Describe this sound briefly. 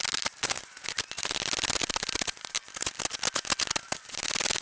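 Small hand plane shaving a red cedar board, stroke after stroke, each pass a hiss of steel cutting wood with short pauses between.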